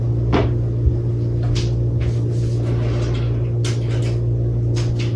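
A steady low electrical hum, with a few faint scattered clicks and knocks.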